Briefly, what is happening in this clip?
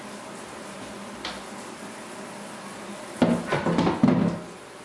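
Pots, pans and utensils clattering as dishes are cleaned up at a kitchen sink.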